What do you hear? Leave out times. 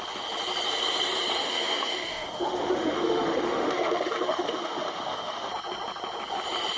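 Scuba diver breathing through a regulator underwater.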